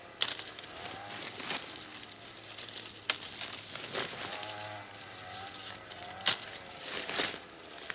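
Crinkling of a woven plastic sack and rustling, snapping citrus leaves and twigs as oranges are picked by hand and dropped into the sack, in a series of sharp crackles. A few short pitched calls sound faintly in the background.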